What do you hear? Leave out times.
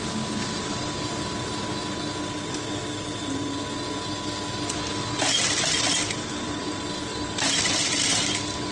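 Industrial lockstitch sewing machine: its motor hums steadily while it stitches in several short bursts, tacking a blouse panel onto its lining.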